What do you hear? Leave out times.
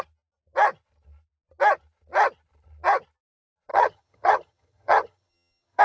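A dog barking in short, sharp single barks, some in quick pairs.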